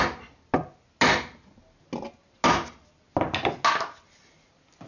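Hammer blows driven through a wooden stick onto the stamped-steel flange of an automatic transmission oil pan resting on a stump, to straighten a bent section of the flange: about eight sharp knocks at uneven intervals, one of them lighter.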